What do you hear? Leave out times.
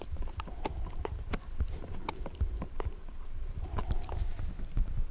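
Dog chewing and gnawing on something hard: a run of sharp, irregular cracks and clicks from its teeth, over a low rumble.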